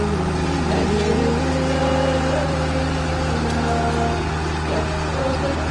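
A vineyard machine's engine running at a steady drone, with a pitched sound wavering up and down over it.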